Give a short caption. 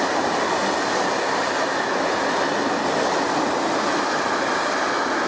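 Freight train of high-sided open wagons rolling past at speed: a steady, loud noise of steel wheels on rail that holds at one level as the wagons go by.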